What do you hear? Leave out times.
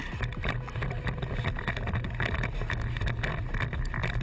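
Dirt bike engine running hard under the rider, heard from a helmet camera, with wind buffeting the microphone.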